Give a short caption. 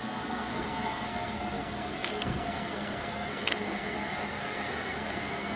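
Red DB electric multiple unit pulling out of the station, running with a steady low hum and a higher whine.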